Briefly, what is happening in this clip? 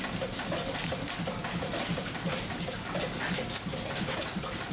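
Small stationary steam engine driving an overhead line shaft through flat leather belts, the shafting and pulleys running steadily. The sound is a constant mechanical hum with many quick, irregular clicks and ticks from the belts and running gear.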